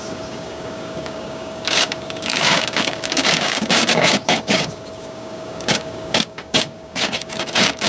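Knife cutting into the puffed aluminium-foil dome over freshly popped popcorn: irregular crinkling and tearing of foil that starts about one and a half seconds in and goes on in bursts, over a faint steady hum.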